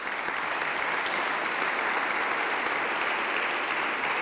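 Audience applauding, the clapping swelling a little over the first second and then holding steady.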